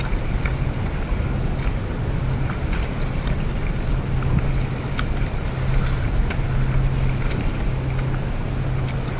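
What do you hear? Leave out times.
Paddle strokes and choppy water sloshing and splashing against a sit-on-top kayak, with scattered small knocks and a low steady hum underneath.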